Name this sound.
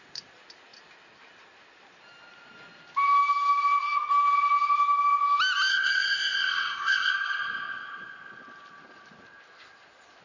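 steam locomotive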